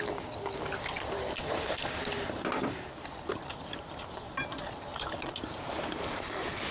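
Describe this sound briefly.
Eating at a table: many small clicks of chopsticks against ceramic bowls and plates, with chewing.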